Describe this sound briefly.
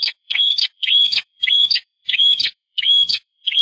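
Prinia (prenjak) calling.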